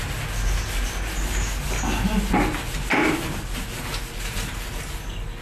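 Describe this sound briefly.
A sponge scrubbing the plastic cabinet of a washing machine by hand.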